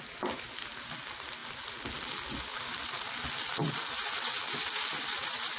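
Sliced onions frying in avocado oil in a skillet, sizzling as chopped tomatoes and crushed garlic and ginger are tipped in and stirred with a wooden spoon. Two sharp knocks, about half a second in and near four seconds, and the sizzle grows louder in the second half.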